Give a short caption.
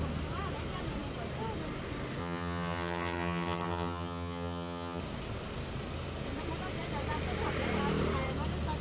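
Vehicle engine idling steadily.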